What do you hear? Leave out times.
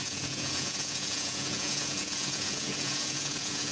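Robotic arc welding on a forklift mast: the robot torch's welding arc gives a steady, continuous crackling hiss, with a steady low hum underneath.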